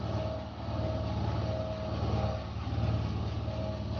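Steady engine hum with a regular low pulsing, from the engine-driven pump that feeds the sanitiser spray hose.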